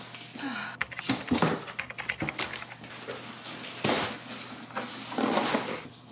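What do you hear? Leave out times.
Cardboard shipping box being opened and unpacked: flaps scraping and rustling, and packs of aluminium energy-drink cans knocking and clinking as they are lifted out and set down on a countertop, with several louder thumps.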